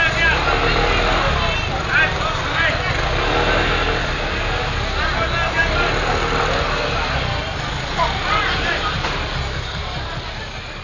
Ln., Zhongzheng Rd., Longtan Dist. - traditional market
Walking in the market, Traffic sound